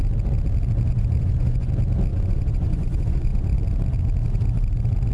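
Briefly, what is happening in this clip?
A car driving steadily, heard from inside the cabin: a constant low rumble of engine and road noise, with the engine note rising and falling slightly.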